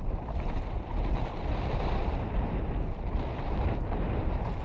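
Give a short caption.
Wind buffeting the microphone over choppy sea water slapping and lapping at a kayak's hull: a steady, loud rush with no break.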